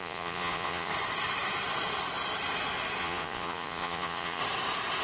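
Steady turbine whine and rush from an Indian Air Force Mi-17 helicopter on the ground, with no rotor beat.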